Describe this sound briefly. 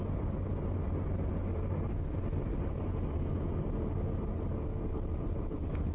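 Dashcam recording of a car's steady engine and road rumble.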